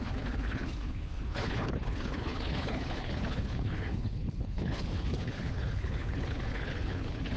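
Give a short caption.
Mountain bike ridden fast down a dirt trail: wind buffeting the microphone over the rumble of tyres on dirt, with scattered knocks and rattles from the bike.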